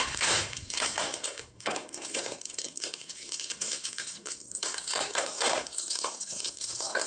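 Clear plastic blister tray from an action figure's packaging crinkling and crackling irregularly as it is bent and twisted by hand, working to free small accessory hands that are stuck tight in it.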